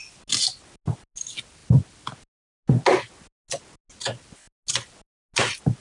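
Knife chopping shallots on a cutting board: faint, irregular knocks, about two a second.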